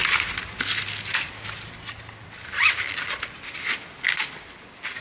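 Rustling and handling of a black fabric tool bag and a paper sheet being tucked into it, with a few short sharp bursts, the loudest about four seconds in.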